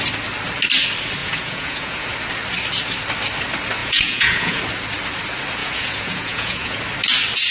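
Rotary beer bottle filling machine running: a steady hum and faint whine, with sharp clicks roughly every three seconds and a short hiss near the end.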